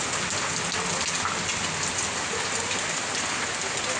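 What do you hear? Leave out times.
Steady rain falling, an even hiss of rain with scattered louder single drops.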